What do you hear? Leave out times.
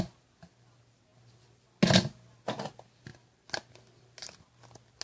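Handling noise: a plastic glue bottle and a cardboard box moved and gripped close to the microphone.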